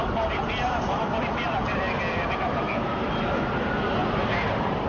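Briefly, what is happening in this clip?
Emergency-scene street commotion that starts suddenly: an emergency vehicle siren wails, slowly rising and falling in pitch, over people's voices calling and talking over one another and traffic noise.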